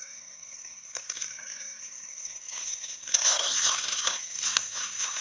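Tall grass rustling and crackling, with a few faint clicks and a louder, busier rustle from about three seconds in.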